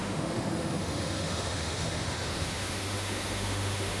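Coffee processing machine running steadily as green coffee beans pour through its chute: a continuous mechanical hum with a dense hiss over it.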